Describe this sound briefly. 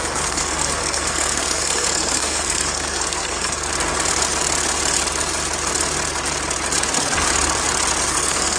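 Small electric motor of a homemade toy tractor running steadily, driving a belt to a miniature flour mill that grinds wheat into flour, a continuous whirring rattle.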